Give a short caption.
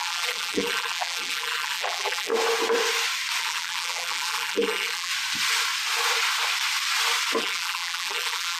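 Vegetable hakka noodle stir-fry sizzling in hot oil in a pan.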